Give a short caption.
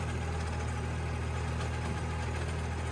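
Tractor diesel engine running steadily, heard from the driver's seat.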